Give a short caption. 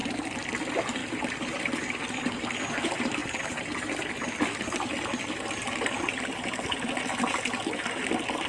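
Water gushing steadily from a pipe in a concrete wall and splashing into shallow water.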